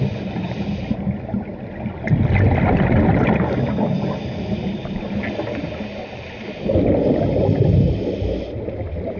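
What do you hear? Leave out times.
Scuba divers exhaling through their regulators underwater.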